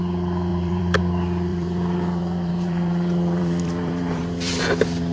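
A steady low machine hum made of several even tones, with a further tone joining about halfway through. A sharp click comes about a second in, and a brief rustle of handling noise near the end.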